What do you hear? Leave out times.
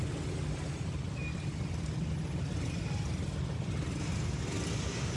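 Traffic jam of motorcycles and cars, their engines idling and creeping forward in a steady low rumble.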